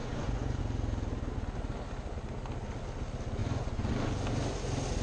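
Honda ATV engine running steadily under way, with its tyres rolling over gravel; the engine swells a little about three and a half seconds in.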